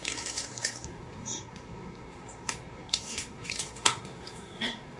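Plastic snack packaging handled at a table: scattered short crackles and clicks as the bags are picked up and opened.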